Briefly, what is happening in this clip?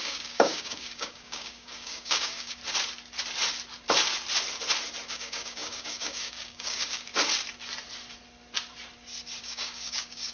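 Boiled linseed oil being rubbed by hand into a wooden saw handle.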